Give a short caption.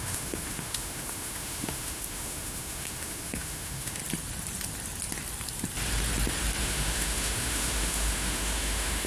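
Rain falling steadily: an even hiss with scattered drops ticking on a surface.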